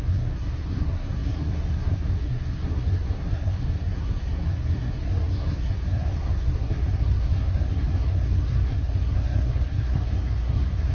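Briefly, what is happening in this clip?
Boat's engine idling with a steady low rumble.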